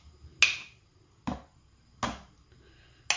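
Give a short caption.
A large spoon knocking and clicking against a ceramic mug and steel pot as thick batter is scooped and poured.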